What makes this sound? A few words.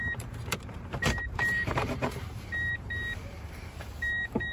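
car warning chime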